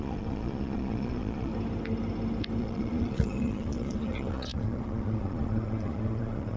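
Diesel engine of a stationary HST power car idling steadily, a low hum that grows a little stronger about four and a half seconds in. A few clicks and rubs from fingers handling the phone.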